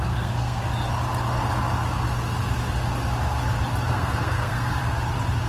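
Model-railroad diesel locomotive's engine sound, a steady low rumble, as the train creeps along the track.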